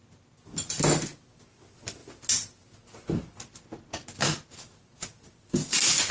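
Packing tape and plastic packing-slip pouches on a cardboard box being cut and pulled with a small blade: a series of short rustling, crinkling bursts, about one a second.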